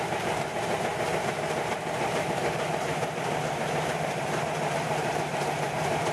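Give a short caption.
A tractor engine and the grain auger it drives are running steadily, with wheat pouring from a truck into the auger hopper.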